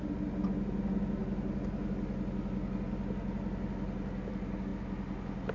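Chevrolet Silverado's 6.2-litre V8 idling steadily with a low, even exhaust hum.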